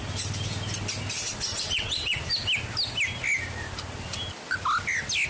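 Heavy rain falling steadily, with a low rumble under the hiss. Over it a songbird sings a quick run of short whistled notes from about one and a half to three and a half seconds in, and a few more near the end.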